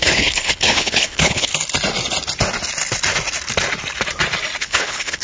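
Footsteps crunching on packed snow while walking, a crunch about twice a second.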